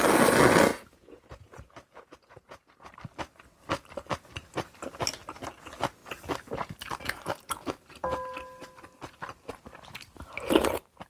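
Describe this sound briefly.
Close-miked chewing and crunching of garlic kimchi, with wet mouth clicks and smacks throughout.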